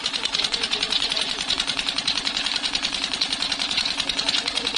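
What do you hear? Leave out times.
Petter single-cylinder diesel engine running steadily on pure jatropha oil, with a rapid, even exhaust beat.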